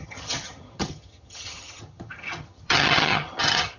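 A die rolled across a wooden tabletop, clattering and tumbling for just under a second near the end, after a couple of faint clicks.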